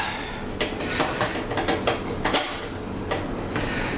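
Screwdriver working the rear thumbscrews of a Cooler Master Elite 110 mini-ITX case, its thin sheet-metal panel giving irregular metallic clicks and scrapes.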